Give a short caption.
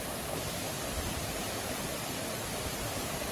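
Waterfall pouring down rocks into a shallow pool: a steady, even rush of water.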